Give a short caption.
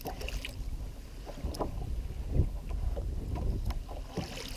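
Water lapping against a fishing kayak's hull and wind buffeting a head-mounted microphone, a steady low rumble, with scattered knocks and clicks from handling the rod and gear.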